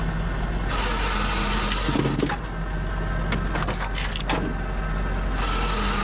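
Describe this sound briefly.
Pilkemaster firewood processor working through a log.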